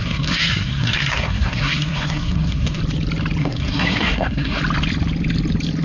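Water pouring and trickling out of a fish-trap enclosure as it drains, with a steady low hum underneath. There are splashes about half a second in and again about three and a half seconds in.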